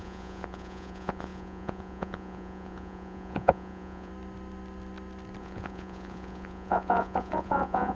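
Steady electrical mains hum with faint scattered clicks, one louder click about three and a half seconds in. Near the end a quick run of short pitched notes begins.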